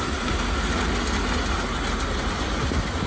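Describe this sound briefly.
Diesel engine of heavy earthmoving machinery running steadily, a continuous low rumble with a noisy mechanical haze above it.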